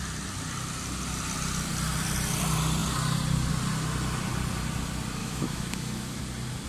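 A motor vehicle's engine running, growing louder toward the middle and then fading again, as if it passes by. A short click comes about five seconds in.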